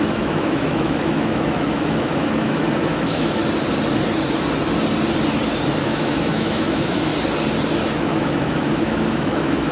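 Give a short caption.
Gravity-feed paint spray gun hissing as paint is sprayed, in long passes with the trigger released between them.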